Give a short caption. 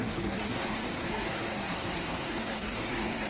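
Heavy flow of water spilling over a dam weir and crashing down a rocky waterfall: a loud, steady rush of water.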